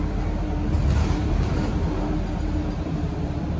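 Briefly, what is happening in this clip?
Interior ride noise of a Scania K230UB single-deck bus on the move: a steady low rumble from its rear-mounted five-cylinder diesel engine, with tyre hiss on a wet road.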